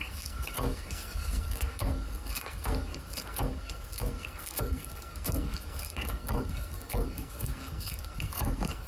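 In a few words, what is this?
toy string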